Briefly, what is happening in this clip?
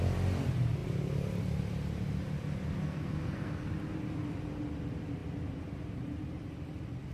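A motor vehicle passing by.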